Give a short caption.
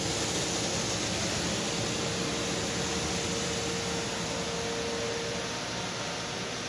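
130 W CO2 laser cutting machine running while it cuts a pattern in a wooden sheet: a steady rush of air from its fans and air-assist, with a steady hum.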